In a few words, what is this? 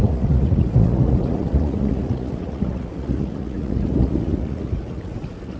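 thunderstorm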